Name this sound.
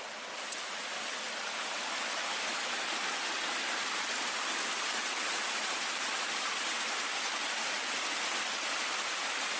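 stream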